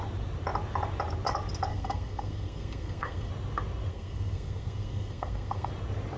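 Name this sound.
glass jar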